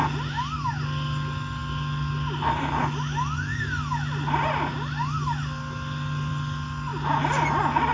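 Stepper motors of a small homemade CNC pen plotter drawing PCB traces. Their whine rises and falls in pitch over and over as the axes speed up and slow down, with steady tones held between moves, over a constant low hum.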